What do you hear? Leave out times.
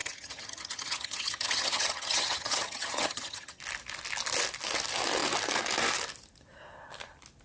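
Plastic poly mailer bag crinkling and rustling in irregular crackles as it is handled and cut open along one edge with scissors.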